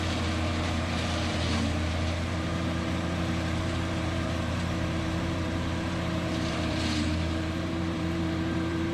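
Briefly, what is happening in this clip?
Engine of a Lebanon silage processor running steadily while it chops corn.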